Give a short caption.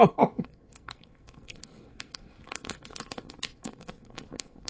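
Eating coated popcorn close to the microphone: scattered crunching and crinkling crackles throughout.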